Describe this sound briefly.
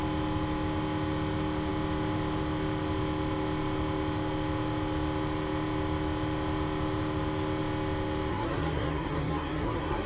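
Airbus A350-900's Rolls-Royce Trent XWB turbofan heard inside the cabin beside the wing: a steady rushing drone with several steady whining tones over it, unchanging in flight.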